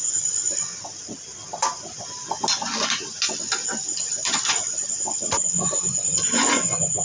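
Metal spoon clicking and scraping against a paniyaram pan as cooked kuzhi paniyaram are lifted out and dropped into a steel bowl: a few scattered light clinks, over a faint steady high whine.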